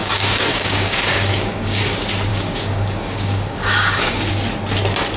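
Clear plastic wrapping and bagged items rustling and crinkling as a parcel is unpacked by hand, with scattered sharp crackles and clicks.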